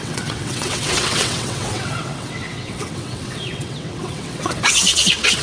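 Rustling and rapid crackling of dry leaves and twigs, starting suddenly and loudest from about five seconds in, with faint bird chirps earlier.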